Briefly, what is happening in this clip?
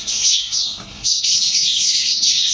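Violet Fischer's lovebird chattering: rapid high-pitched chirps and squeaks in long bouts, broken by brief pauses.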